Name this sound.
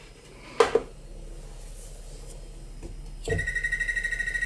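pulse motor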